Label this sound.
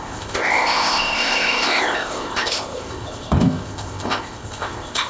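power tool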